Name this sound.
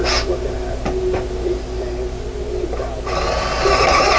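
cordless drill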